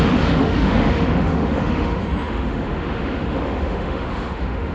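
Boeing 787 airliner's jet engines at takeoff climb power, a steady jet rumble and rush that fades gradually as the aircraft climbs away.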